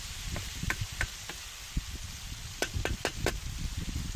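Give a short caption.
Wooden spoon stirring a stew in a metal pan over a campfire, the spoon clicking against the pan.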